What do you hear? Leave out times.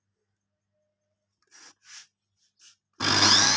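Electric mini food chopper running, grinding a spiced minced-beef mixture.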